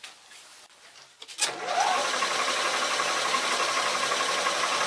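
Milling machine spindle starting about one and a half seconds in after a few light clicks, then running steadily as a twist drill bores a hole in a steel clamp plate held in the vise.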